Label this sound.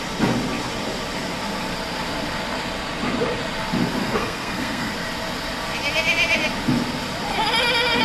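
goat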